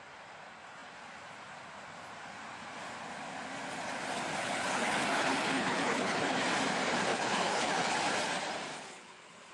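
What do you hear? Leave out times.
Locomotive-hauled freight trains rolling past close by, wheels clattering on the rails, in three loud passes that each cut off abruptly.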